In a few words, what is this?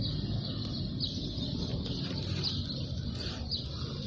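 animal chirp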